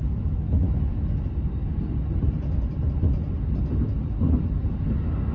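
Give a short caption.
Running noise of a JR local electric train heard from inside the car: a steady low rumble of wheels on rail with faint clicks from the rail joints.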